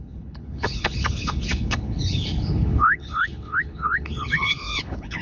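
Rose-ringed parakeet (Indian ringneck) calling: a short call at the start, then a run of sharp clicks, then four quick rising chirps, and near the end two longer, wavering calls.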